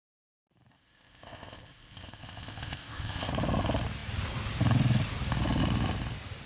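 Low, rough animal growl or roar that swells in after about a second of silence, is loudest around four and a half seconds in and eases off near the end.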